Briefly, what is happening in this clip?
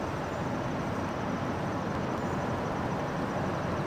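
Steady hum of distant road traffic, even and unbroken, with no sound from the deer.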